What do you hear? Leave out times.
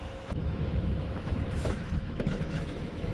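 Steady low rumble with a faint steady hum, overlaid with scattered knocks, clunks and rustles of gear being handled in and around a minivan as camping gear and firewood are unloaded. The background changes abruptly a few times.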